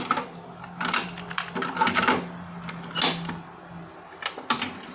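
Pioneer CT-229 cassette deck's transport mechanism clicking and clunking as its control keys are pressed, a dozen or so separate clicks with the loudest a little after three seconds in. A faint low hum runs underneath and stops about four seconds in.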